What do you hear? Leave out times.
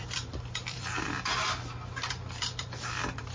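Scattered clicks and light clinks of small metal and plastic parts being handled as the speed-controller board and its wiring are worked loose from a Triton router's plastic housing.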